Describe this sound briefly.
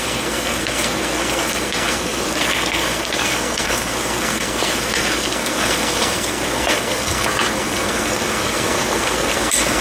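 Diced chicken sizzling in a nonstick frying pan, a steady hiss of frying in sweet soy sauce, while a wooden spatula stirs it with scattered scrapes and taps against the pan.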